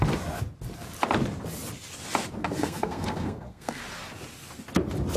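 Irregular knocking and rubbing against wood as someone shifts and moves about, with several sharp knocks and a louder flurry near the end.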